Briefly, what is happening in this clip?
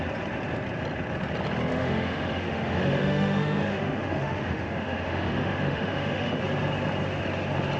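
Lowered golf cart running along a bumpy dirt trail: a steady motor and drivetrain sound under a wash of wind and rattling.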